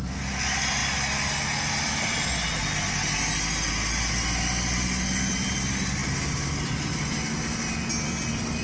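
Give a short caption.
Engine of a slow-moving motor vehicle running steadily, its pitch drifting gently up and down.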